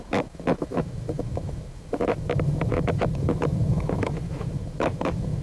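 R/C model T-28D Trojan in flight, heard from its onboard camera: a steady low drone from the motor and propeller under loud, irregular buffeting of wind on the microphone.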